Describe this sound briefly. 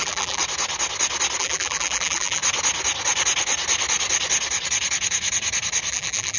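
Dry chisel-tip Sharpie marker scrubbed rapidly back and forth on paper.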